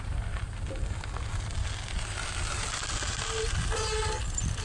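Folding bicycle riding past on a gravel path, with faint tyre crunches and clicks about three to four seconds in, over a steady low rumble of wind on the microphone.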